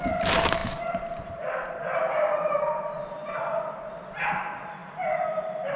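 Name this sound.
dog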